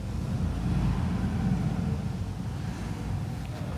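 Low, steady rumbling noise that swells a little around the middle.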